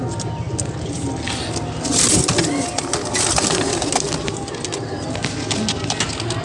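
Domestic pigeons cooing in low, gliding coos, with two louder rustling bursts about two and three seconds in.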